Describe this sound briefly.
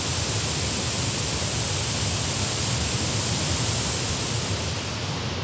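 White noise from a handheld Bluetooth speaker, as picked up by a RODE NTG5 shotgun microphone.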